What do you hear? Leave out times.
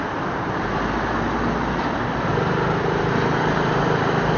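Engine of a Suzuki Smash 115 underbone motorcycle running at low speed in city traffic, mixed with road and traffic noise.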